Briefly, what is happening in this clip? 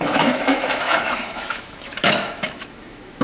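Small metal screws clinking and clicking as they are picked up and handled.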